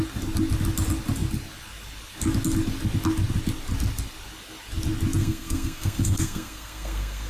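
Typing on a computer keyboard in three quick runs of rapid key clicks, each a second or two long, with short pauses between them.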